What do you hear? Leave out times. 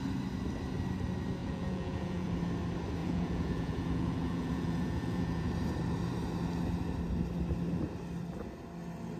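New Holland self-propelled forage harvester running steadily under load while chopping standing corn for silage, with the silage truck running alongside.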